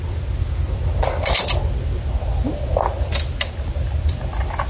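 A few short, sharp clicks and ticks from a fishing rod and reel being handled, the loudest about one and a half seconds in, over a faint low rumble.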